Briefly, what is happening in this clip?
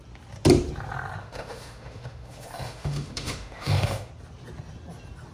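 Two Boston Terriers play-wrestling, growling and snarling at each other.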